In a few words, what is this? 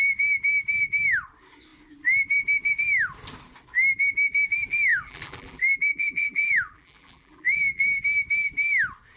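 whistle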